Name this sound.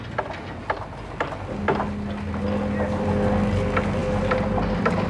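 soundtrack hum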